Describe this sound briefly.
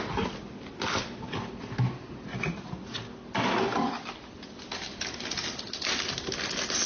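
Foil wrapper of a Topps Stadium Club Chrome trading-card pack crinkling and being torn open by hand, with irregular crackles.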